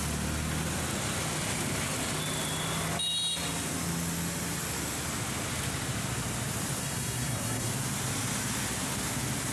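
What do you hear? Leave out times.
Road traffic on a hill bend: a bus engine running with a steady low drone, and several short vehicle horn toots spaced through, about five in all.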